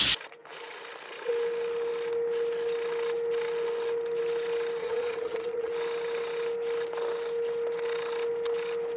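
Hands rubbing and smoothing paper down against a book's inside cover: a dry, papery hiss that comes in strokes with short gaps, loudest at the very start. A steady faint hum starts about one and a half seconds in and runs on underneath.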